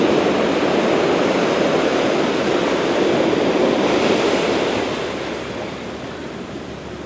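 Small surf waves breaking and washing up over the sand right at the feet, the wash easing off about five seconds in.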